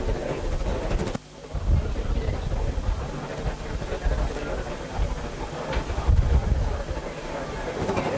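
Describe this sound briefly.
Indistinct murmur of voices under a steady rumbling noise.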